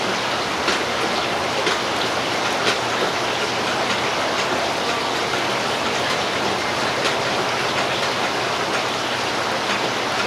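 A steady, even hiss throughout, with faint scattered ticks from a spice shaker being shaken over fish fillets.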